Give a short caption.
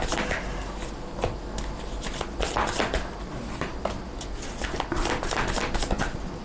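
Tarot cards being shuffled and dealt out one after another onto a tabletop mat: a steady run of quick card flicks, snaps and taps.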